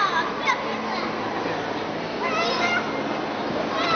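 Young children's high voices calling and chattering as they play, with a falling squeal near the start and another burst of calls about two and a half seconds in, over a steady hubbub of voices.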